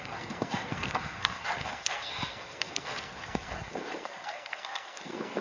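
A horse's hoofbeats on the sand arena footing, irregular at first, as it lands from a jump and canters on, slowing to a trot. A low rumble under them stops about three and a half seconds in.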